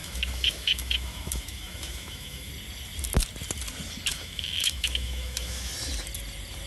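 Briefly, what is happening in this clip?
Dry sticks and twigs being handled and broken by hand on sandy ground: scattered light crackles and clicks.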